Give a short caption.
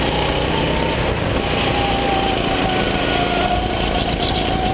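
Rental go-kart's small engine running hard at speed, heard from the driver's seat. Its pitch climbs and drops several times as the driver accelerates down the straights and lifts for the corners.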